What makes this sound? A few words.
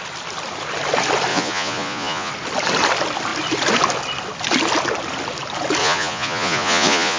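water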